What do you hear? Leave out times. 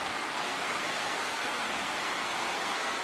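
River water rushing over rapids and around rocks: a steady, even rush.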